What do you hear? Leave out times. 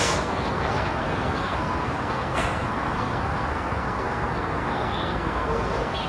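Steady background noise with a low rumble.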